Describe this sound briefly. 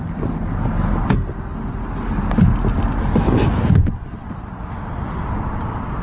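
Someone moving about inside a parked car, with the engine off. A few sharp knocks and clicks of interior trim being handled ring out over a low steady background hum.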